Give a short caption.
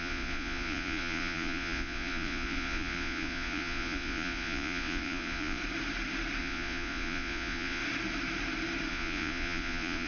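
Van's RV-7's 200 hp Lycoming IO-360 four-cylinder engine and propeller droning steadily in cruise flight, with no change in power.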